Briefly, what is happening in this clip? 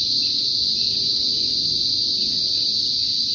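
Chorus of Philippine cicadas (kuliglig) giving a loud, steady, high-pitched drone.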